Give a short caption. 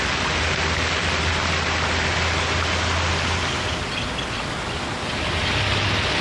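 Steady rushing outdoor noise, like wind or moving water.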